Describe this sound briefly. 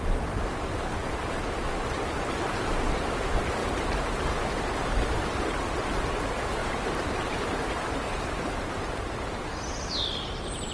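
Steady rush of a fast, muddy river running high.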